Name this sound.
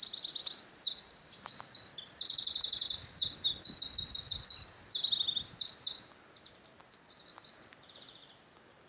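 bird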